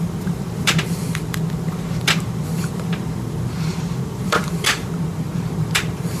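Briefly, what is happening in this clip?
Irregular light clicks and slaps of hands striking and brushing each other as a person signs, a few sharper than the rest, over a steady low hum.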